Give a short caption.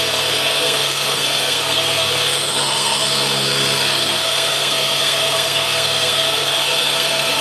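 Clarkson Mark II tool and cutter grinder running steadily with a constant whine, as an end mill is passed back and forth across the grinding wheel.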